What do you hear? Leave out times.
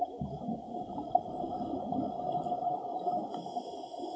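Underwater sound picked up through a camera's waterproof housing: a muffled, steady rumble and gurgle of water.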